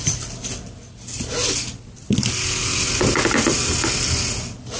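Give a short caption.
Small plastic toy figurines being handled up close: fingers rubbing and turning them.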